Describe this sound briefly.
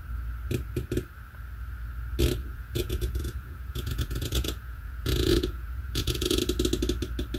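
Riflescope turret on a Primary Arms PLxC 1-8 being turned by hand, clicking through its detents: single clicks and short runs.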